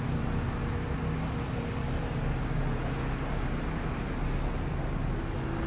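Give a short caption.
Steady low rumble and hiss with a low hum.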